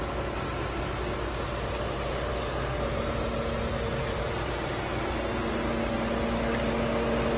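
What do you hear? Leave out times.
A steady mechanical hum with a few constant low tones over a faint hiss, unchanging throughout.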